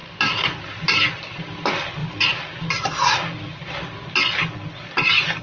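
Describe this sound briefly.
A metal spatula scrapes and knocks against a steel wok as vegetables are stir-fried, with frying sizzle underneath.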